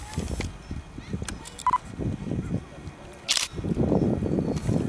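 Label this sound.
jet aircraft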